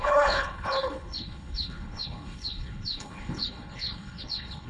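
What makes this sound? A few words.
rooster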